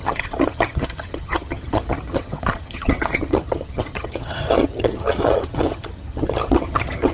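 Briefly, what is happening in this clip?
Close-miked eating of whole shell-on shrimp in spicy sauce: irregular crisp crunching of shells and chewing.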